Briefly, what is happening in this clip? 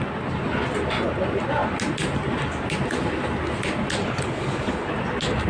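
Small push-button switches clicking irregularly, often in quick press-and-release pairs, as they are worked to drive the motors of a homemade robotic arm.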